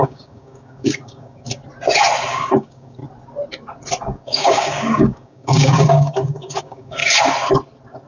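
Water from a kitchen tap splashing into a stainless steel sink in about four short bursts as a plastic cup is rinsed and emptied, with small clicks and knocks of the cup between them.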